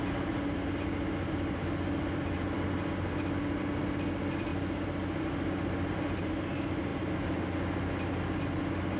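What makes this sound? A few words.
vehicle engine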